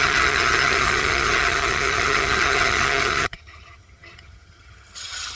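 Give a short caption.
Steady roar of longboard wheels rolling fast on asphalt, mixed with wind rushing over the microphone during a downhill run.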